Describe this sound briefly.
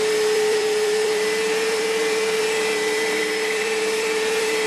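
Electric hand drill running at a steady speed as the drive of a homemade wood lathe, a steady whine over a hiss as sandpaper is held against the spinning wood.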